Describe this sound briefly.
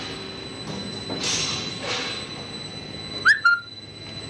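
Cold roll forming machine running: steady mechanical noise of the roller stands and drive, with a faint steady high whine.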